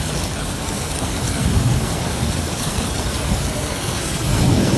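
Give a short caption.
Heavy rain pouring down in a thunderstorm.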